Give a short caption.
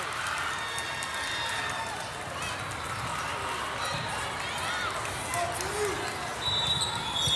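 Busy indoor volleyball hall: many voices talking and shouting over one another, with thumps of volleyballs being hit and bounced. Short high whistle blasts sound several times across the hall, typical of referees' whistles.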